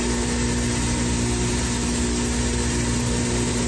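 Bench grinder with a wire wheel spinning free, giving a steady motor hum over an even hiss.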